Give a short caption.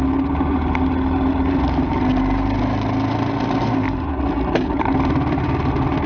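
Royal Enfield Himalayan's 411 cc single-cylinder engine running steadily at road speed, heard from the bike's riding camera, with a few brief clicks.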